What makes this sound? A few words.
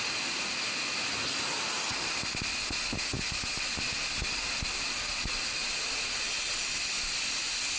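industrial hiss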